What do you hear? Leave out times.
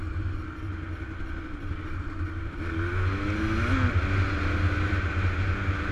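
Dirt bike engine running as it is ridden along a gravel road, heard from a helmet-mounted camera with wind noise.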